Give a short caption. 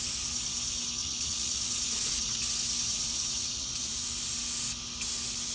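Aerosol spray paint can spraying.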